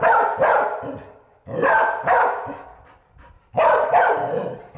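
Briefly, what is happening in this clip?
Young red-nose pit bull barking at an iguana in repeated volleys of several quick barks, about ten volleys with short pauses between them: territorial barking at an intruder.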